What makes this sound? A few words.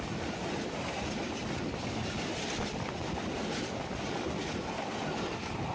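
train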